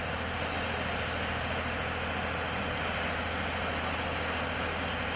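Steady rushing noise of a building fire being hosed down with water, over the constant low drone of a fire engine running.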